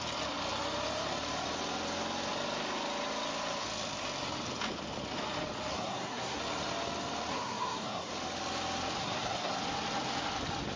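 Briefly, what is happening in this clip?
Motor vehicle engine running, its pitch slowly rising and falling; the sound starts and cuts off abruptly.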